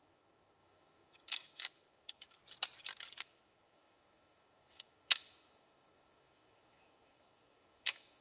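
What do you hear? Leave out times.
A pair of deer antlers rattled and ticked together by hand.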